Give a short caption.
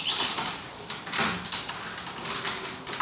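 Masking tape being pulled off the roll in short rasping strips and wound around willow rods, with irregular light clicks and knocks from the rods being handled.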